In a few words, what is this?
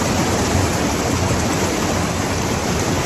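rain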